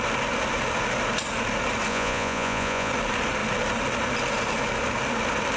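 A small motor running with a steady, loud drone.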